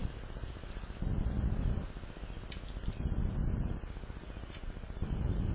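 Insects chirping in a steady, rapid pulse of about five beats a second, over a faint hiss. A low rumble swells and fades roughly every two seconds underneath.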